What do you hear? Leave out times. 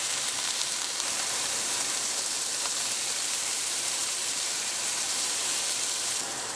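King salmon collars sizzling as they pan-fry in hot oil in a nonstick frying pan.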